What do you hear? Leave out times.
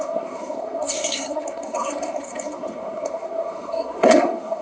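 Two sharp knocks of kitchenware.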